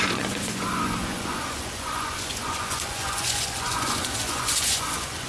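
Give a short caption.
Birds calling outdoors.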